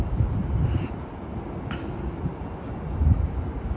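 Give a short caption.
Amtrak Capitol Corridor passenger train, cab car leading, approaching slowly over curved station trackwork: a steady low rumble of wheels and running gear, with a few brief higher-pitched sounds over it.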